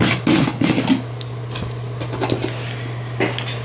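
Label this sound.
shaker cup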